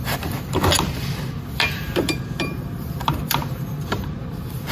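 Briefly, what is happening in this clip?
Metal hand tools and parts clinking and rattling as they are handled, over a faint steady low hum.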